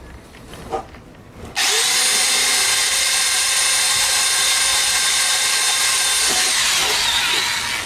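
Corded electric hand drill starting up about two seconds in and running with a steady high whine as it bores a small pilot hole in an aluminum panel. Near the end the trigger is released and the motor winds down, falling in pitch.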